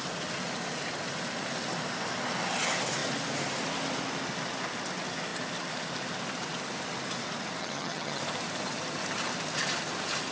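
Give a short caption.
Steady road and engine noise of a car driving, heard from inside the cabin.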